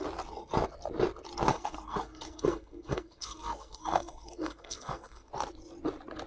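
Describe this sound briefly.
Close-up crunching and chewing of hard frozen green ice pieces: a dense, uneven run of sharp crunches as they are bitten and chewed.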